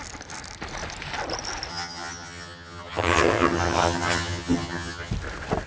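Water splashing for a second or two past the middle as a hooked largemouth bass is played to the side of the boat, with a couple of light knocks near the end.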